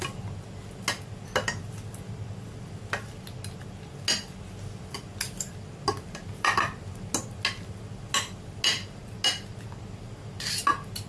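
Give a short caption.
A fork clicking and scraping against a glass baking dish while cutting a soft omelette into small pieces: irregular sharp taps, some much louder than others, over a low steady hum.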